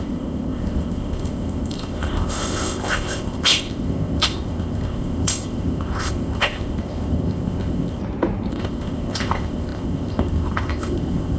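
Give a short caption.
Close-miked mukbang eating: wet chewing, lip smacks and squishy handling of braised pork ribs and rice eaten by hand, with scattered sharp clicks over a steady low hum.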